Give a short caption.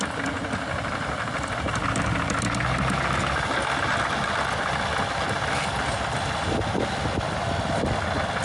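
Kubota KX080-4 mini excavator's diesel engine running while the machine works its boom and swings.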